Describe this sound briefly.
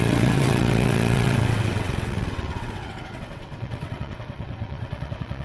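Honda Harmony 1011 riding mower's engine running steadily and loud.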